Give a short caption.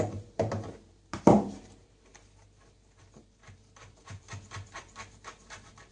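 Hand tools and gloved hands working on the heater element at the bottom of an Electra 17054E washing machine's plastic tub as it is being removed: irregular knocks, clanks and scrapes.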